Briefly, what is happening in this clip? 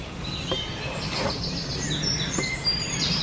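A sapie (forestry pickaroon) with a steel point hooking into split log blocks and dragging and flipping them over the ground: a few sharp knocks.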